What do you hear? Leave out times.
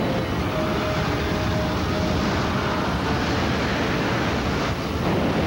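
Strong tornado wind rushing over a camcorder microphone: a loud, dense, steady noise.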